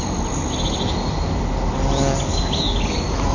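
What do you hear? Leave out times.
Crickets chirping in steady high-pitched trills.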